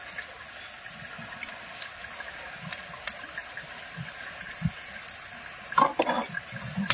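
Puliyinchi (tamarind-ginger curry) simmering quietly in a steel pot, a faint steady bubbling hiss, with a few light clicks and taps as a spoon and a small container are handled.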